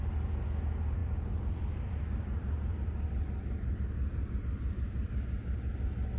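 Diesel locomotive idling while the train stands still: a steady low rumble with a constant hum.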